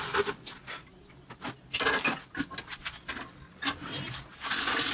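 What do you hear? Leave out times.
A homemade grinder's spinning abrasive disc grinds rust off a steel tap wrench clamped in a vise, running as a loud, steady whine with a grinding hiss.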